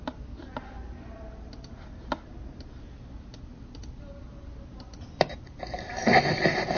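Gymnasium ambience: a steady low hum with a few scattered sharp knocks, then people's voices coming in from about five and a half seconds in.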